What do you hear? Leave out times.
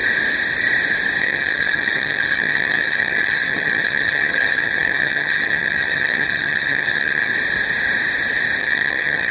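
A steady, high-pitched chorus of night animals, even and unbroken.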